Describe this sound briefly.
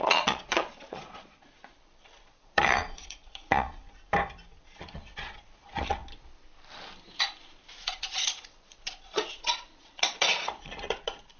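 Kitchen handling sounds at a wooden counter: irregular clinks and knocks of utensils, jars and dishes being picked up and set down on the counter and a wooden cutting board.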